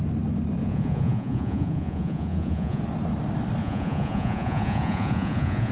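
Road traffic of cars and trucks driving past: a steady, loud, low engine rumble with road noise over it.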